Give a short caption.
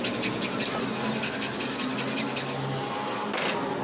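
A flat metal blade scraping a plastic battery lid in quick repeated strokes.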